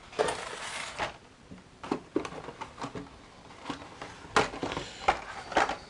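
Cardboard tray and blister-carded Hot Wheels cars being handled and laid on a table: scattered rustles of card and packaging with light knocks, the sharpest knocks in the last couple of seconds.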